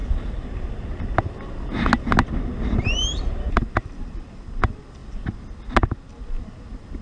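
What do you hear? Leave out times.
Outdoor street ambience picked up by a body-worn camera.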